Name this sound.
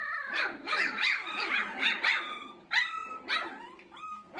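puppies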